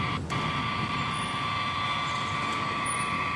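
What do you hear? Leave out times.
Open radio channel with no voice: a steady high whine and hiss over a continuous low rumble.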